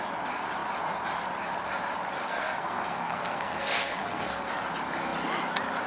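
Footfalls of many runners on grass, with spectators' voices calling. A short rushing burst about four seconds in.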